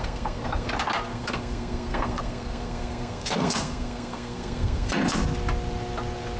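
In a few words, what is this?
staple gun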